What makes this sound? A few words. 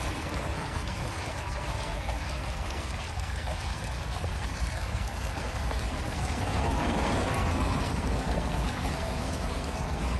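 ambient noise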